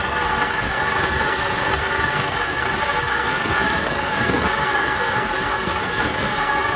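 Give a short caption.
Motorbike engine running at a steady pace while riding, with a steady whine held at one pitch over a dense rumble of wind and road noise.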